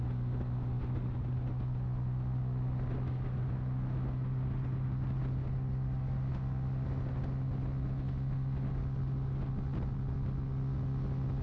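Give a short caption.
Bajaj Boxer's single-cylinder four-stroke engine running at a steady cruising speed, holding one constant note, with wind rushing over the microphone.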